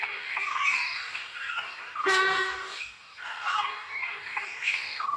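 Forest birds chirping and calling, with a single loud, pitched alarm call of a sambar deer about two seconds in, lasting under a second.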